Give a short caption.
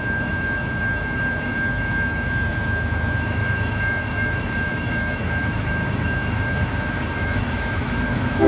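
CSX freight train approaching and passing with diesel locomotive engines rumbling. The locomotive's air horn sounds the grade-crossing pattern: two long blasts, a short one.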